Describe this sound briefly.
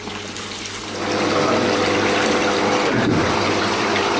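Water in a turtle rehabilitation tank sloshing and splashing as a sea turtle is lifted up out of it by hand, over a steady hum.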